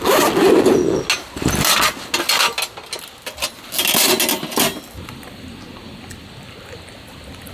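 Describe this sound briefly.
Scattered knocks, clicks and rustles of camping gear being handled and set out, in two busy spells with a quieter stretch between them.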